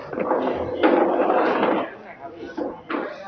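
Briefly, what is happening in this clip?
Voices of people talking close by.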